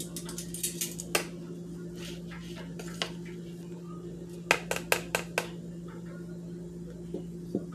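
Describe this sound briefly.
Stainless steel kitchen tongs clicking and tapping against each other and a plastic breading bowl as floured chicken pieces are picked out.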